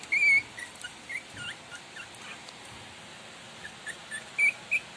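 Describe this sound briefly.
Twenty-day-old Shih Tzu puppies squeaking and whimpering.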